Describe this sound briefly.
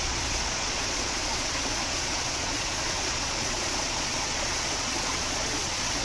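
Shallow rocky forest stream running, a steady even rush of water.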